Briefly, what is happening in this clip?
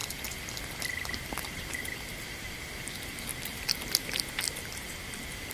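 Kitten eating boiled meat and egg from a ceramic bowl: small wet chewing and lapping clicks.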